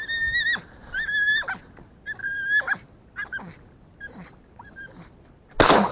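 A series of drawn-out, honk-like animal calls, about one a second, grows fainter and dies away, then a single loud shotgun shot sounds about five and a half seconds in.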